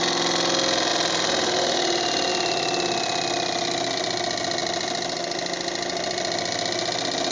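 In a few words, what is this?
model steam engine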